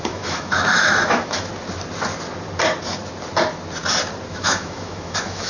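Felt-tip marker drawing lines on paper along a ruler: faint, short scratchy strokes several times, one longer stroke about half a second in.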